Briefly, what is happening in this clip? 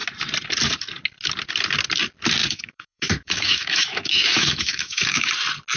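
Irregular light clicks, taps and rattles from a 3D-puzzle model ship being handled and turned around on a desk.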